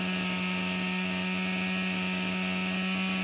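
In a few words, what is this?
brush cutter engine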